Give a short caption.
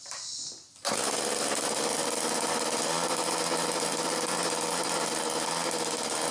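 Poulan 445 Pro pole saw's small two-stroke engine being pull-started: two pulls on the recoil starter cord.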